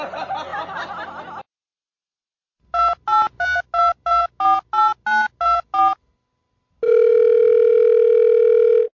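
Telephone keypad tones: about a dozen quick two-note beeps, as if a number is being dialled, then one steady tone lasting about two seconds. A voice is heard briefly before the beeps.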